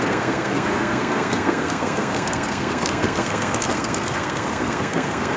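Double-stack container cars of a long freight train rolling past: a steady rumble of steel wheels on the rails, with faint, brief high-pitched ticks scattered through it.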